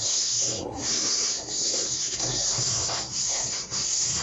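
Ski file held in a 3-degree edge guide scraping along a ski's steel edge in long tip-to-tail strokes, about six strokes of under a second each, sharpening the edge.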